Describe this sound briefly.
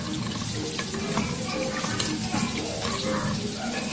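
A steel spoon stirring a wet spice paste in a glass bowl, with a few light clinks.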